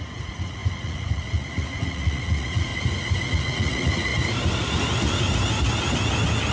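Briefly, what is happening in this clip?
London Northwestern Railway electric multiple unit approaching and running past at speed: a deep rumble of wheels on rail that grows louder.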